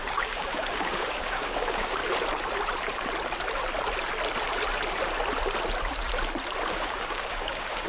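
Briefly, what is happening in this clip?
Running water, a steady rush with fine splashy ticks, like a stream over stones.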